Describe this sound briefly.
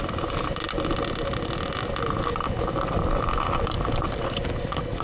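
Torx screwdriver backing screws out of the metal cover of a Bosch EDC15 engine control unit: faint scraping and a few sharp metallic clicks.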